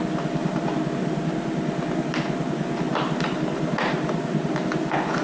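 A handful of short, sharp clicks and taps of hard plastic parts being handled and fitted on a snowmobile's body panels, scattered through the second half, the loudest a little past three and a half seconds in. A steady hum runs underneath.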